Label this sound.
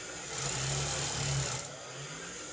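sewing machine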